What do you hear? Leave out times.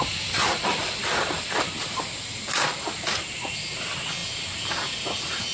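Steady high-pitched drone of insects.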